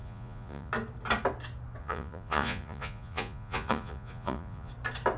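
Plastic crank-housing pieces being handled and fitted around a metal patio-umbrella pole and crank assembly: a series of light, irregular clicks and knocks.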